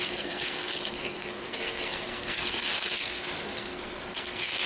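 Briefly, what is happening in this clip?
Tissue paper crinkling and rustling as it is unwrapped by hand, in a continuous run of irregular crackles.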